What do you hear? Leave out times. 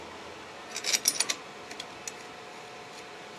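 Metal clinks and knocks as a Ford 3G alternator's rear housing is fitted back over the rotor bearing and its bolts are handled. They come in scattered clusters.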